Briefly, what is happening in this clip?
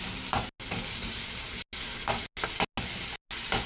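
Onion, tomato and chilli masala sizzling in hot oil in a non-stick wok while a spatula stirs and scrapes it, with sharp clicks of the spatula on the pan.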